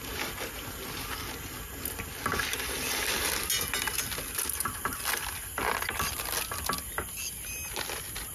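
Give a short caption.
Plastic noodle packet rustling and crinkling, and dry noodle sticks knocking as they are put into a cooking pot, heard as faint scattered clicks and rustles over a steady faint high hiss.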